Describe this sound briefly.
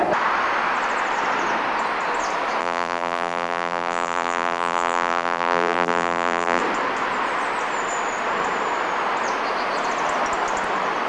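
A convoy of four coupled SBB Re 460 electric locomotives running light, heard as a steady rushing train noise that changes little as they move along.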